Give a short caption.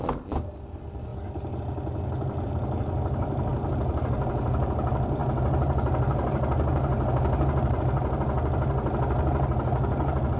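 Sharp single-tub washing machine spinning its drum in spin-dry mode, running on a manual timer fitted in place of its dead control module.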